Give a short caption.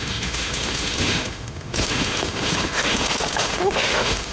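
Mountain bike rolling down a leaf-covered dirt trail, its tyres crunching through dry leaves.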